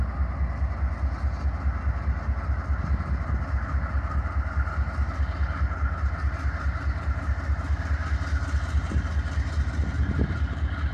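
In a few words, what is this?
diesel locomotive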